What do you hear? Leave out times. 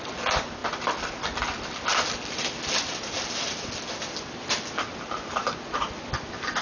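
Light clicks and rustling from small parts being handled by hand, scattered irregularly.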